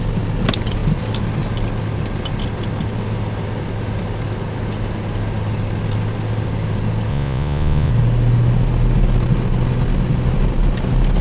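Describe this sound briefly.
Four-wheel-drive vehicle driving slowly on a snowy road.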